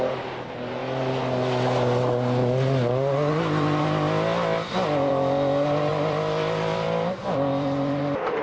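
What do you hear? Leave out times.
MG Metro 6R4 rally cars' V6 engines revving hard at full throttle, the pitch climbing and dropping again and again through gear changes and lifts. It comes as a string of separate runs joined by edits, with a short lull a little past the two-thirds mark.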